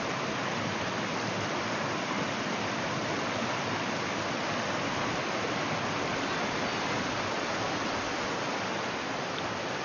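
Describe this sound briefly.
Creek water cascading in whitewater over rock ledges: a steady rush of falling water.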